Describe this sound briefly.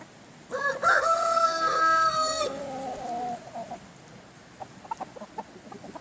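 A flock of partridge-coloured Italian (Leghorn-type) chickens clucking.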